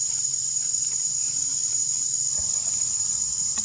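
Insects in the forest trees making a steady, high-pitched drone without a break, over a low rumble.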